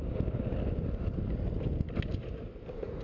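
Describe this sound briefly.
Wind buffeting a helmet-mounted action camera's microphone at speed on a longboard, over the steady rumble of the wheels rolling on asphalt.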